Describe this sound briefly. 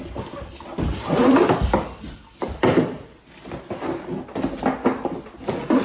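Rummaging in a cardboard box of toy play food: rustling cardboard and scattered knocks and clicks of the items being handled.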